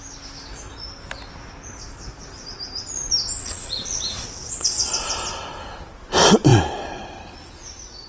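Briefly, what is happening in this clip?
Small birds chirping and singing in quick high notes on and off throughout.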